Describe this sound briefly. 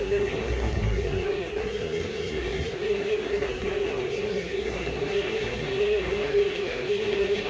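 Santa Fe 2926, a 4-8-4 steam locomotive, running with a steady whine and a low rumble, and a faint repeating ring above it.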